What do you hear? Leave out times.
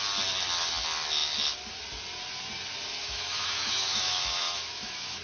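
Handheld electric rotary tool running with a small bit, grinding and sanding a carved wooden figure.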